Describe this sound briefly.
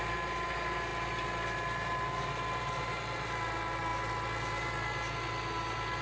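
New Holland T7.225 tractor's six-cylinder diesel engine running steadily under load while pulling a plough through the soil, with a steady whine over the engine note.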